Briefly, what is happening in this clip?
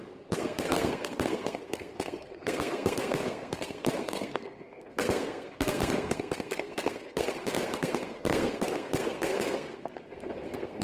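Many fireworks going off at once: rapid, overlapping bangs and crackling from aerial shells and firecrackers.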